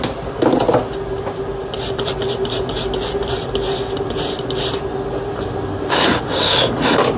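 Short rasping strokes of a small tool scrubbing a phone circuit board's display connector clean, about three to four strokes a second, after a few sharp clicks about half a second in; a louder rub of handling comes near the end.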